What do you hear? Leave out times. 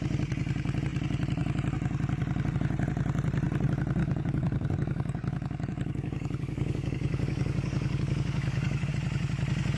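KTM 1290 Super Duke R's 75° V-twin idling steadily through its exhaust.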